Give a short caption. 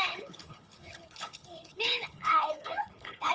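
Young children's voices: high-pitched calls, squeals and chatter in short bursts.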